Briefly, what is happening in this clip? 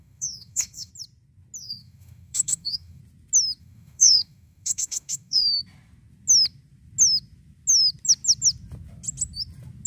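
Sunbird known locally as the kolibri daun singing: high, sharp chirps, each a quick downward slur, given singly or in rapid runs of four or five notes and repeated over and over.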